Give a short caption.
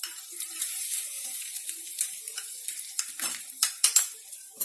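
Hot oil tempering of mustard seeds, dried chillies and curry leaves sizzling and crackling in a small metal tadka pan, with the pan and spoon clinking and scraping against the stove and each other.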